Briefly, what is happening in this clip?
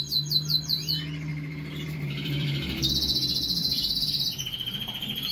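Caged pet birds chirping and calling, with rapid high trills and whistled notes.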